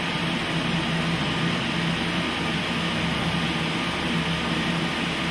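TIG welding arc fusing the edge joint of two metal sheets without filler wire, held steadily along the seam: a continuous hiss with a low steady hum.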